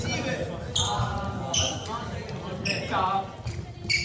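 Gymnasium sounds during badminton play: indistinct voices in a large hall, with three short, sharp sounds of play on the courts about a second apart.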